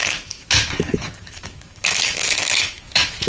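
A deck of tarot cards being riffle-shuffled and bridged by hand: two bursts of rapid fluttering card noise, one at the start and one about one and a half seconds in, with a few soft knocks between them.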